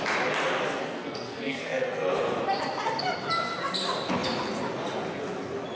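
Indistinct voices of players and spectators echoing in a sports hall, with several short high squeaks, like basketball shoes on the hardwood court, mostly in the middle of the stretch.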